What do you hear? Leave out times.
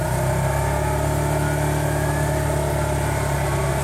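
Vector 500 4x4 UTV engine pulling up to speed in one smooth, unbroken run.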